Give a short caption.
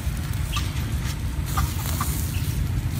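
Chickens clucking here and there, over a steady low rumble. A few short, light clicks come from a knife cutting food against a bowl.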